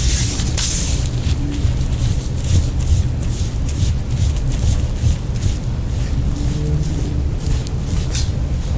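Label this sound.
scraping tool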